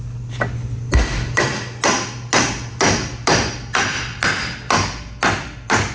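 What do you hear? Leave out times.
Hammer blows driving a steel steering arm down over alignment dowels onto a solid-axle steering knuckle, each strike ringing briefly.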